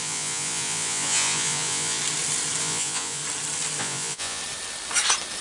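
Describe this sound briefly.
Hake fillets sizzling in a ridged cast-iron grill pan, with scattered clicks and scrapes of metal utensils against the pan.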